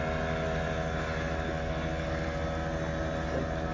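Boat engine running steadily at a constant pitch.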